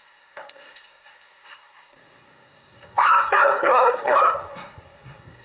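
A dog barking four times in quick succession about two and a half seconds in, preceded by a few faint clicks.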